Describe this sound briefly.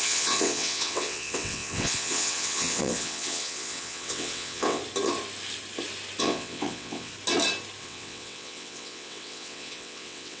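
Onions and whole spices frying in oil in an aluminium pot, sizzling steadily.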